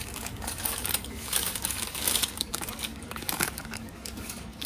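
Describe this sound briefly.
Crinkling and rustling handling noise with many small crackles, over a steady low hum.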